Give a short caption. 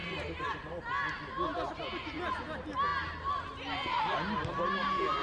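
Players and coaches shouting and calling to one another across an outdoor football pitch, their words indistinct.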